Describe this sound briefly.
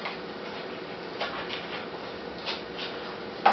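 Kitchen knife slitting open the side of a large green bajji chilli: faint, irregular crisp ticks as the blade cuts through the skin.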